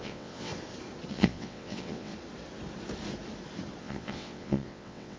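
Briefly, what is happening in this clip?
Hands working a car seat's fabric cover, pressing and tucking it along the cushion edge.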